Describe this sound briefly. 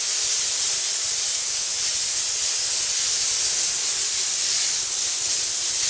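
Drywall texture hopper gun spraying texture onto a patched wall: a steady, loud hiss of compressed air.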